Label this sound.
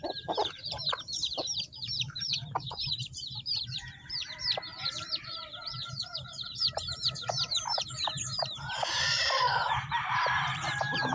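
chicken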